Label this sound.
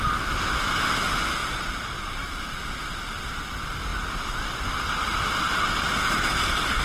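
ocean waves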